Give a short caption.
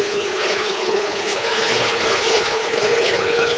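Several Formula 500 winged sprint cars' engines running hard together around a dirt speedway as a steady high engine drone.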